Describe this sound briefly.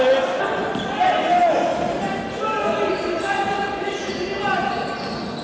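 Basketball game sounds in a gym: a ball bouncing on the wooden court and players calling out, echoing in a large hall.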